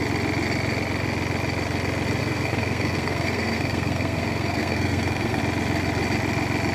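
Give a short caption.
Car alternator with very worn bearings giving a steady high whine at its pulley over the engine idling: excessive bearing wear, a sign the alternator could fail at any time.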